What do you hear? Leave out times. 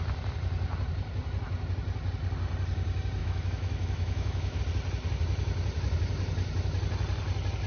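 Suzuki V-Strom 650's V-twin engine idling steadily.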